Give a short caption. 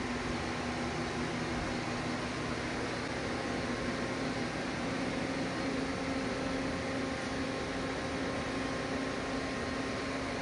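Steady hum of running electric machinery, a few faint constant tones over an even noise, with no change or break.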